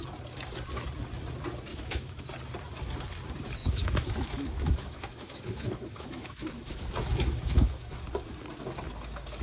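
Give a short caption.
A crowded flock of domestic pigeons cooing continuously, with wings flapping as the birds jostle over feed, and a few louder flurries of flapping.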